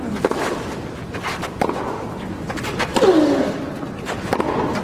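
Tennis balls struck back and forth in a baseline rally on a grass court: a sharp pop of racket on ball about every second over a hushed crowd. About three seconds in, a loud voice gives a falling cry together with one of the hits.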